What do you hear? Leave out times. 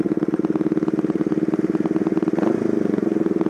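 Kawasaki Vulcan 500's parallel-twin engine running steadily at low revs as the bike rolls up to a stop, its twin carburetors freshly cleaned and rebuilt.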